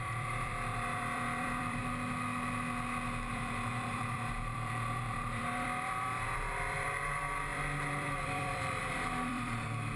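Triumph Tiger 955i's three-cylinder engine running under way, heard from a camera mounted on the bike. The engine note holds steady, then dips through a bend in the second half and climbs again near the end.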